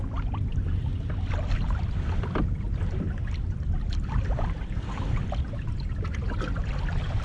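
Wind buffeting the microphone over small waves lapping and splashing against a kayak hull, with scattered light ticks and splashes.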